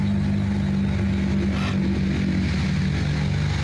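Loud, steady low droning hum that dips a little lower in pitch near the end, of the kind an engine or motor running nearby makes.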